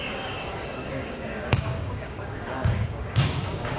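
A volleyball struck by hand in an indoor hall: a sharp serve contact about two seconds in, then two more quick hits about a second later as the ball is passed and set.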